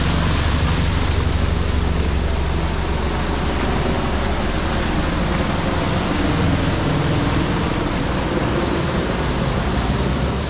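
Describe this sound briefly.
Steady rushing of a mountain stream's water.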